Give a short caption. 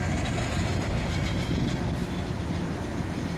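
Loaded double-stack container well cars rolling past at steady speed: a continuous rumble of steel wheels on rail, with some clatter.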